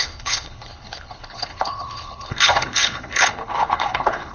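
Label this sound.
ratchet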